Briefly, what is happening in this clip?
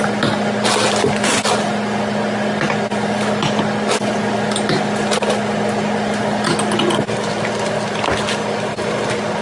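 Glassware and china dishes set down on a table one after another, with scattered clinks and knocks and some rustling of packing paper.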